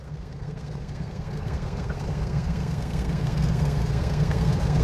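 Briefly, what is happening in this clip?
Off-road vehicle's engine running under way, heard from inside the cabin, a steady low drone with rattles from the body.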